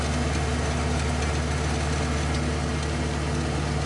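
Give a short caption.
Case skid steer's diesel engine running steadily under load, driving a Coneotec AP1000 hydraulic mill attachment whose cutting drum grinds up the ground surface.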